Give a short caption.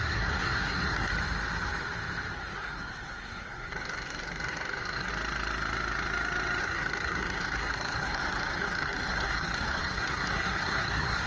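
Rental go-kart engine running under load on track, its pitch rising and falling as the kart speeds up and slows through corners.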